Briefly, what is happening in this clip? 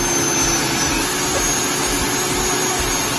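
Dremel rotary tool running at steady speed, its sanding drum grinding a small piece of craft foam into a curved tooth shape: a steady high whine over a loud rushing noise.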